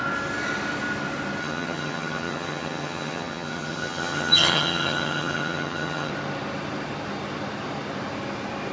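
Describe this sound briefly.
Renfe Cercanías Civia (series 465) electric train braking to a stop at an underground platform.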